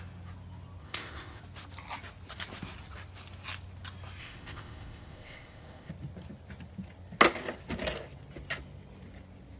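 Labrador puppy moving about close by, with metal jingling from its collar and scattered light clicks and rustles.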